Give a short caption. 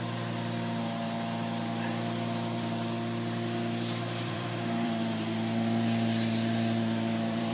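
A motor running with a steady, even hum, most likely the carpet-cleaning machine.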